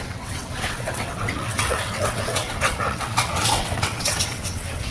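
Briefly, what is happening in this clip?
XL pit bulls whining at a wire kennel gate, with scattered clicks and rattles of the wire panels as they jump up against it.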